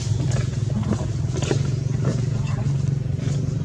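A steady low hum with scattered short clicks and rustles over it.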